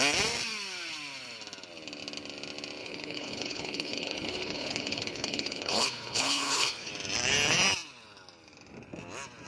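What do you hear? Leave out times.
Small two-stroke gas engine of a 1/5-scale Rovan Baja RC buggy running on a freshly overhauled carburetor. It holds steady.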